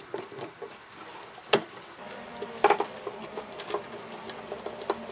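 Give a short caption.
Scattered light clicks and taps of woodworking clamps being handled on a clamped wooden rod.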